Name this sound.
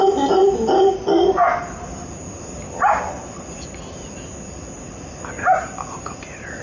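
animal barks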